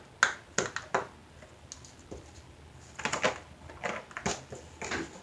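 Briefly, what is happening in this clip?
Small clear plastic storage jars clicking and knocking against each other and against a clear plastic storage case as they are set into its compartments: scattered light clicks in small clusters.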